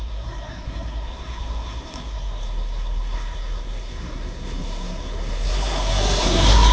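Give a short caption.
A car passes by on the street.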